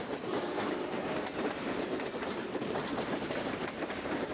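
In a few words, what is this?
train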